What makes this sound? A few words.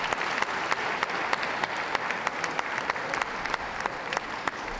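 applause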